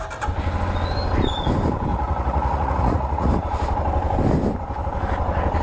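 Royal Enfield Himalayan's single-cylinder engine running with a low, pulsing beat as the bike rides slowly along with a snapped clutch cable.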